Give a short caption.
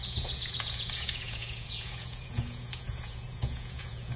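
Whole spices (bay leaf, dried red chillies, star anise, cloves and peppercorns) sizzling in hot fat in a stainless steel saucepan as they are tempered, stirred with a silicone spatula.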